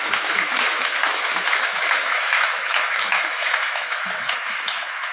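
Audience applauding: a steady patter of many hands clapping, with a few louder single claps standing out.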